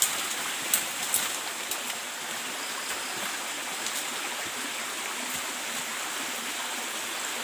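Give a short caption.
Small rocky forest stream running over stones.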